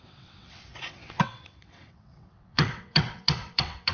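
Hammer striking the end of a long socket extension, driving a lower control arm part up into place, metal on metal. One knock about one and a half seconds in, then steady blows about three a second from near the end.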